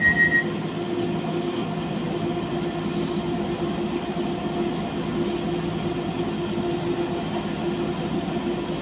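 Docklands Light Railway train running, heard from on board: a steady electric hum over the rumble of wheels on the track. A steady high tone stops about half a second in.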